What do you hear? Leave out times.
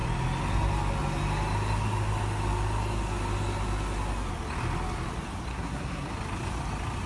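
JCB 3DX backhoe loader's diesel engine running hard as it works, its note rising and falling with the load, with a whine that glides up and down in pitch.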